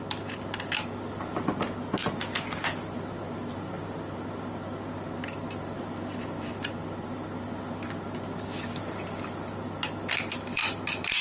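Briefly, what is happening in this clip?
Clicks and clacks of a Walther P99 PAK blank pistol being handled and stripped, its slide and recoil spring assembly coming apart. The clicks are scattered.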